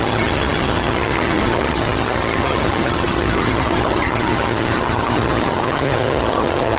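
Steady outdoor garden background noise with a low rumble, and a few faint short chirps and clicks in the second half.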